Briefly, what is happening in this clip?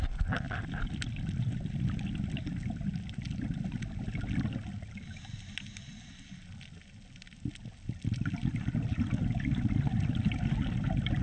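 A scuba diver's exhaled bubbles rumbling past a GoPro in its underwater housing.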